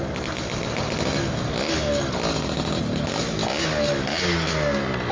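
Two-stroke underbone motorcycle, a Yamaha F1ZR, being ridden, its engine revving up and dropping back again and again, with sharp crackles mixed in.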